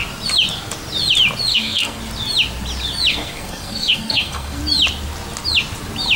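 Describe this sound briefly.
Chicks peeping steadily.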